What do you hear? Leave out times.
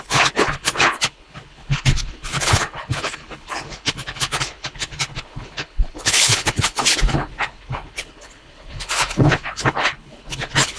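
Small metal construction-kit parts clinking and rattling as they are picked through and handled on a wooden table.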